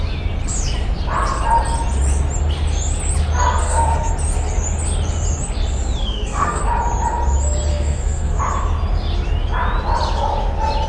Ciampino, Italy - Side street, late morning
Sony PCM D100
Ciampino RM, Italy, 12 February 2018, 21:51